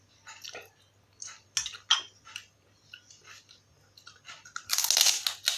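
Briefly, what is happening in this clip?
Close-up eating sounds: a mouth chewing and crunching, with many short crisp crunches.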